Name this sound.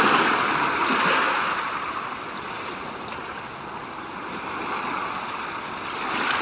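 waves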